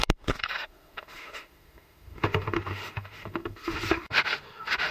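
Kayak paddling: a series of short splashing strokes of the paddle in the water, coming about every half second in the second half. A single sharp click sounds just after the start.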